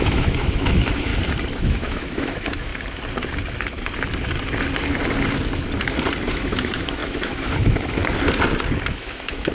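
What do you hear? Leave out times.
Mountain bike ridden over a dry dirt singletrack: wind rushing over the microphone and tyres rolling on dirt and gravel, with frequent sharp clicks and rattles from the bike.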